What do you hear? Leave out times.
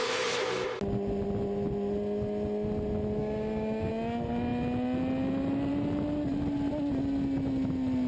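Sport motorcycle engine at high revs, recorded by an onboard camera.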